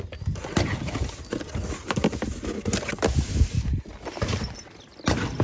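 Handling noise from a phone rubbing and knocking against clothing: irregular scuffs and soft knocks, with two sharp clicks, one about half a second in and a louder one near the end.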